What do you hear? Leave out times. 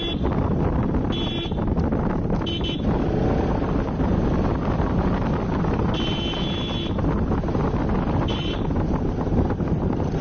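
Bajaj Pulsar RS200 motorcycle riding along with its single-cylinder engine running under a steady rush of riding noise. The horn is sounded in short toots several times.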